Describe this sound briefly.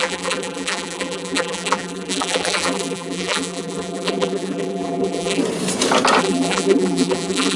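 Irregular light clicks and taps of bolts being handled and threaded by hand while a throttle body is fitted back onto an engine, over a steady low hum.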